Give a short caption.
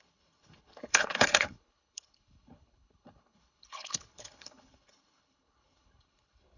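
Water sloshing and splashing in irregular spurts as toy cars are moved about in it.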